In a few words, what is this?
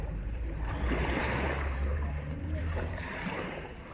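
waves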